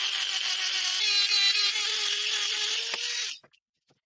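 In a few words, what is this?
rotary tool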